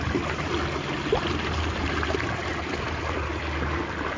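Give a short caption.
Water rushing steadily down a small sluice box over its riffle mat, washing sand and tungsten shavings through.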